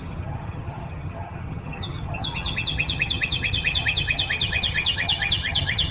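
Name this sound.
bird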